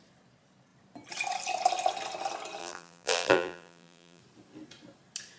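Liquid poured into a glass for about a second and a half, with a steady ringing tone as it fills, followed by one sharp knock, like a glass or bottle set down on the table, and a few faint clicks.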